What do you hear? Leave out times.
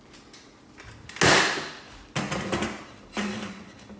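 Metal folding chair being opened and set down.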